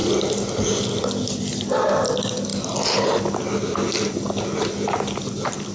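Close-miked wet eating sounds: sticky clicks and squelches as fingers mash rice into curry gravy on a steel plate, mixed with mouth clicks from chewing.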